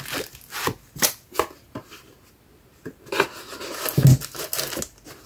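Hands packing away watch packaging: scattered light taps and rustles of plastic wrap and a cardboard box sleeve, with one dull thump a little past four seconds in as the box is pushed together or set down on the desk.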